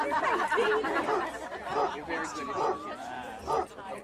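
People talking and chattering, with no clear words standing out.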